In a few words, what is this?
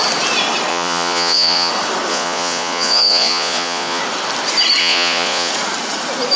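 bird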